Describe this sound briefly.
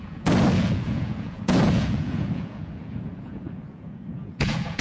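Aerial firework shells bursting: six loud bangs, each trailing off in a rumble.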